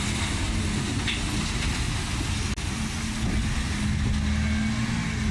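Dennis Eagle Elite 6 bin lorry's diesel engine running as the lorry pulls away and drives off, a steady low hum that swells a little partway through.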